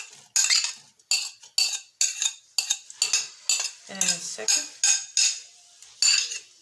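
Metal spoon scraping and knocking against a ceramic bowl as diced onion is pushed out into a stainless steel pot. A run of short clinks and scrapes, about two a second.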